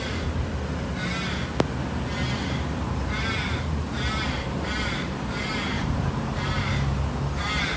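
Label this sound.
crow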